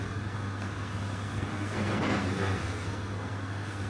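Steady low hum of room noise, with one brief, louder noise a little over two seconds in.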